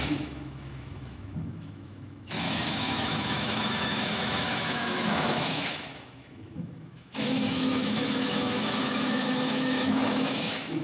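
Hand-held power drill run against a kitchen wall cabinet in three bursts: a short one at the start, then two of about three seconds each, with a steady motor hum under the noise of the bit.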